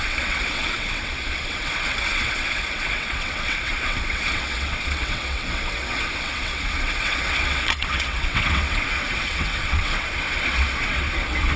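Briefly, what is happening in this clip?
Wind buffeting the microphone in a low, gusty rumble over rushing water as a sailboat sails hard in strong wind, with a few sharp knocks.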